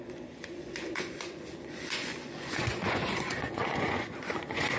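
A sheet of paper being handled and folded, rustling and crinkling in short crackles. The crackles are sparse at first and come thicker and louder in the second half.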